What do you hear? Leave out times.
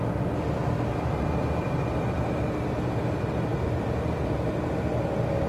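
Steady low road and engine rumble heard from inside a moving vehicle's cabin.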